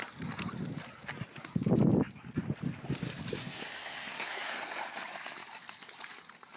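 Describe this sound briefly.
Water splashing and trickling.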